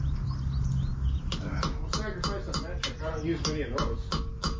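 Hammer striking a chisel held against a seized brake-drum retaining screw on a bus wheel hub. Sharp metallic blows start about one and a half seconds in and go on at an even pace of about three a second.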